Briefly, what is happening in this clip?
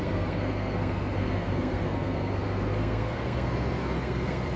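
Caterpillar 314D LCR hydraulic excavator's diesel engine running steadily while the boom is raised.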